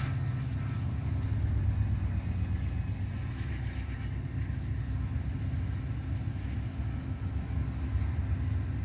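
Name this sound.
freight train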